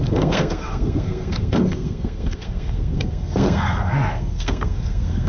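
Pickup truck engine idling in a steady low rumble, with a few knocks and scuffs as a stereo receiver is carried and handled over the truck bed.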